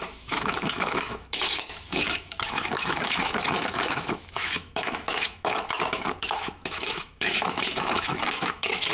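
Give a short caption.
A spoon scraping and clinking against a stainless steel bowl in rapid strokes while stirring a thick yogurt-and-spice marinade, with a few brief pauses.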